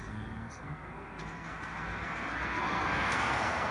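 Traffic noise from a car driving by, a rushing tyre-and-engine sound that swells louder over the last two seconds.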